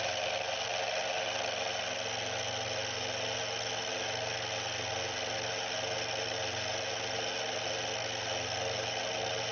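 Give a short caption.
Mini milling machine with a brushed DC motor.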